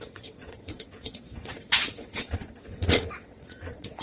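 Metal shopping cart rattling and clattering as it is pushed across a store floor: irregular clicks and knocks, with sharper knocks about two and three seconds in.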